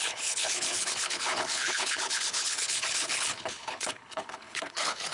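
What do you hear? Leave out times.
Sandpaper and sand scrubbing over the rusty steel blade of a crosscut saw, a gritty rasping with a few short breaks between strokes.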